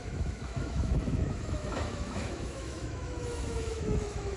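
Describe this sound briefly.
Meitetsu 6000 series electric train pulling into a station and slowing. A rumble runs through, with wheels clacking over rail joints and a whine that falls in pitch as it brakes.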